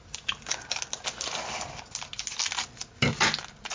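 Thin clear plastic toy wrapper crinkling and tearing as it is handled and opened, a run of irregular crackles with a louder crackle a little over two and a half seconds in.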